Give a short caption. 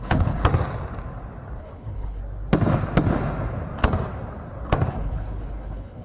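Large category 4 aerial firework shells bursting: about eight sharp bangs, each trailing into a rolling echo.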